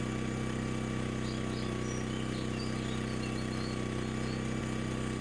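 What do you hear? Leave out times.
Small electric motor on a toy tractor running steadily, driving a miniature paddy thresher through rubber belts.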